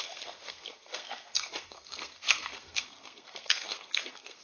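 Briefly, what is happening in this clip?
Close-up eating sounds: chewing and lip-smacking on stewed meat and fufu eaten by hand, as a string of irregular wet clicks and smacks.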